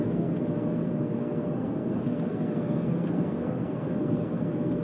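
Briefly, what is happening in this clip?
Bombardier Q400 turboprop engines and propellers heard from inside the cabin during landing and the roll down the runway: a steady, loud drone with a few held propeller tones that waver slightly.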